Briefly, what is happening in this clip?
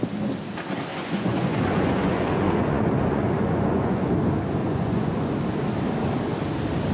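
Heavy thunderstorm rain pouring steadily, with low rolls of thunder swelling and fading several times.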